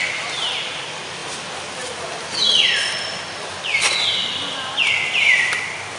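A series of short, high-pitched animal calls, each sliding downward and levelling off, about seven of them coming in irregular groups. A sharp click sounds at the very end.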